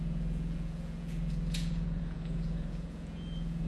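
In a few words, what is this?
hum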